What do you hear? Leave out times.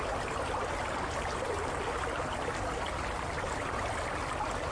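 Small rocky stream flowing over and between boulders in little cascades: a steady rush of water with many small splashes.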